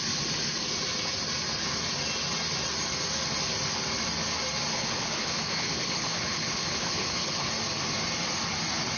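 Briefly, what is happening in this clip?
Large sawmill band saw running steadily while it rips lengthwise through a heavy timber slab: a loud, even hiss of blade in wood over the hum of the machine.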